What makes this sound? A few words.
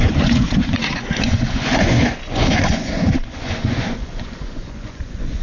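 snow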